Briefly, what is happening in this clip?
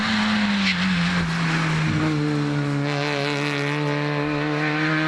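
Peugeot 106 rally car's engine running hard at high revs on a tarmac stage, the note held high for long stretches.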